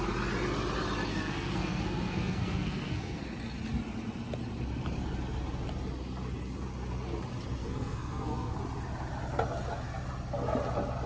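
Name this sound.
diesel engine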